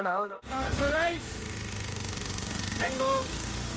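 Short bursts of a person's voice over a steady low rumble. The rumble starts abruptly about half a second in, and the voice comes in again about a second in and about three seconds in.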